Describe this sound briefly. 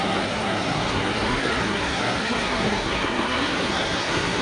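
Jet airliner engine noise at an airport, a steady rushing sound.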